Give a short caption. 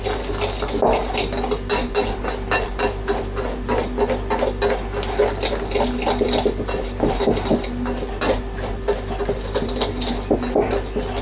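Metal spiral whisk stirring a dry spice mix of brown sugar, salt and paprika in a glass bowl: a quick, irregular run of light ticks and scrapes of wire against glass.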